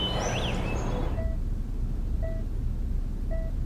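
Birds chirping faintly for about the first second, then a bedside patient monitor beeping softly about once a second.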